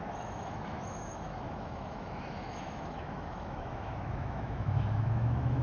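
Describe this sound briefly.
Outdoor ambience with birds chirping.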